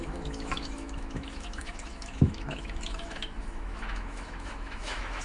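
Water being poured from jugs into cups and bowls, with dripping and small clinks of steel and glass vessels. One sharp knock sounds about two seconds in.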